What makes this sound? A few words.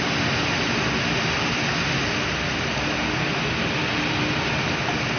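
rain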